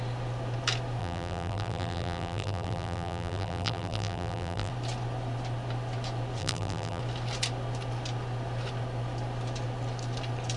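Scattered light clicks of pennies being set down one at a time on a countertop, over a steady low machine hum.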